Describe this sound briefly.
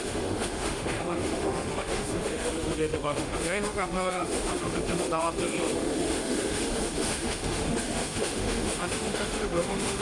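A train running at speed, heard from aboard: steady running noise of wheels on rails and carriage, even in level throughout.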